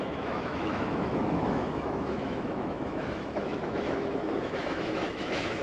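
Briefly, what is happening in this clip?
Bulleid Battle of Britain class steam locomotive working a train, its steam exhaust a steady hiss.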